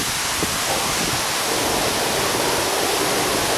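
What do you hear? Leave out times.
Mountain waterfall rushing: a loud, steady roar of falling water.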